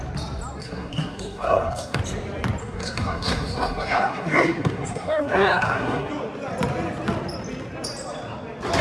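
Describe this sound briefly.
A basketball bouncing on a hardwood gym court, with sneakers squeaking and players' distant shouts, echoing in a large hall.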